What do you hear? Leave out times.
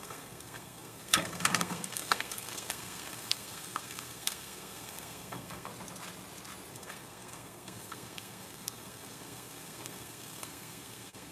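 Dried fryums (coloured ring-shaped snack pellets) sizzling in hot oil in a mesh strainer dipped in a wok.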